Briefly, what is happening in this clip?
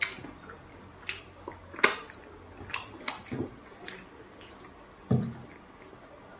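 Close-up eating by hand: scattered wet clicks and smacks from chewing and from fingers pressing soft eba.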